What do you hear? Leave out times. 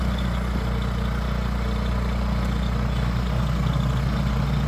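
Car engine and road noise, a loud steady low rumble while driving.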